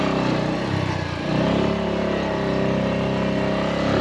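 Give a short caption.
Motorcycle engine running while riding.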